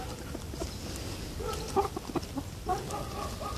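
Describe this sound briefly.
Chickens clucking softly in many short, repeated calls, with scattered faint clicks and rustles of scratching as they forage.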